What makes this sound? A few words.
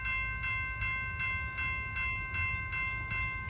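crossing bell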